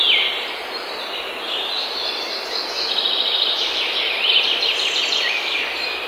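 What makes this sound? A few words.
songbird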